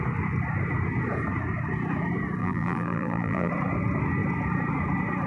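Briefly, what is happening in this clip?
Steady engine drone and wind rush of a two-wheeler being ridden along a road, heard from the rider's seat.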